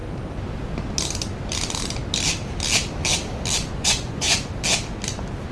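Ratcheting screwdriver clicking in short rasping strokes, about two to three a second, starting about half a second in, as the last screw of an alternator's voltage regulator and brush holder is backed out.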